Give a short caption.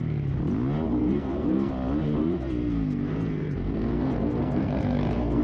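Yamaha motocross bike engine at full race pace, heard close up from on the bike, revving up and falling back again and again as the rider accelerates, shifts and corners.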